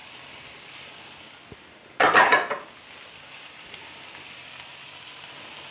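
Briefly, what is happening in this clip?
Chopped tomatoes, capsicum and onion frying in a pan with a steady sizzle.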